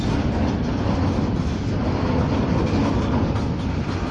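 Freight train's covered grain hopper wagons rolling past, their wheels running on the rails with a steady noise heaviest in the low range.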